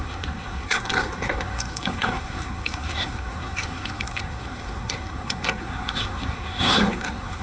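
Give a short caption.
Scattered light metallic clicks and clinks of battery cable ring lugs being handled and fitted onto the stud of a battery disconnect switch.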